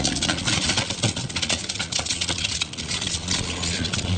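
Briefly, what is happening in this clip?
Industrial shaft shredder running.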